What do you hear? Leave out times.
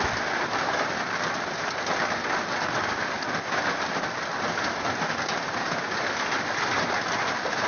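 Steady rain falling, heard from beneath the edge of a corrugated metal roof, an even unbroken hiss with no letup.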